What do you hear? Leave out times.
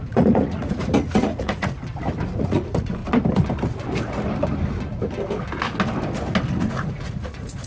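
Irregular knocks and clatter as a caught fish is brought aboard a small boat in a landing net and handled on the deck.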